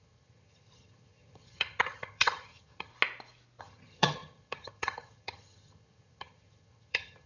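Wooden spoon knocking and scraping against a ceramic bowl and a nonstick pot. There are about fifteen sharp, irregular clicks and knocks, starting about one and a half seconds in.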